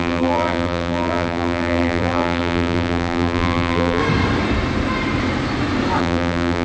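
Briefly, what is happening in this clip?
Indistinct, high-pitched voices calling here and there over a steady low rumble of background noise; no clear words.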